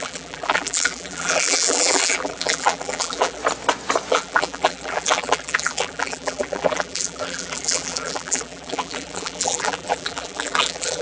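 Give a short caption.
Close-miked chewing and biting of a lettuce wrap and spicy braised pig's trotters, with many small wet mouth clicks and crunches.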